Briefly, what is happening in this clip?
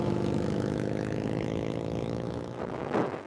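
Motorcycle engines running at road speed with wind rushing over the microphone.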